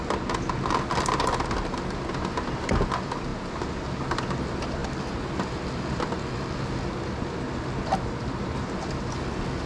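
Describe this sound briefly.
Small steel fishhooks clinking and clicking against an aluminium jig-head mold as they are set in.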